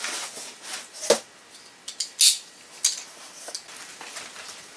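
Handling noise of a cardboard shipping box being unpacked: light rustling, then a few sharp clicks and knocks as plastic bottles are lifted out and set down, the loudest two about a second and two and a half seconds in.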